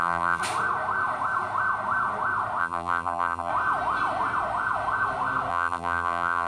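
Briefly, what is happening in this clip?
Siren sounding a rapid, steady yelp that continues without a break.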